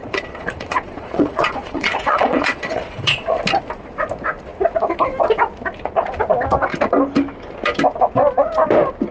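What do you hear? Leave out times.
Domestic chickens clucking.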